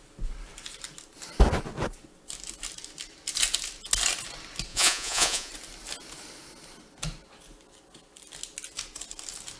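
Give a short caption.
Foil wrappers of Leaf Draft Football trading-card packs being torn open and crinkled, in several bursts.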